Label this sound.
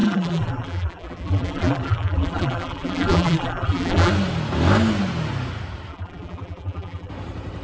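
motorcycle exhaust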